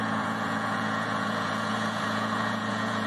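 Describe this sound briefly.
Tractor engine running steadily as it tows an orchard sprayer, with a steady rushing noise over the engine note.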